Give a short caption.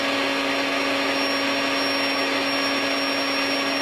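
Built-in electric pump of a SoundAsleep Dream Series air mattress running in deflate mode, sucking the air out of the bed. A steady motor hum with a thin high whine above it and a rush of air, unchanging throughout.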